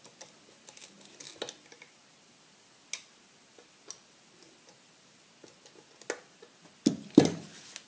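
Small metallic clicks and taps of a screwdriver working at the mainspring screw on the front of a stainless revolver's grip frame, with a cluster of louder knocks near the end.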